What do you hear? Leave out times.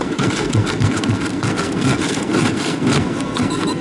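Car engine idling, heard from inside the cabin, with irregular sharp ticks and knocks through it.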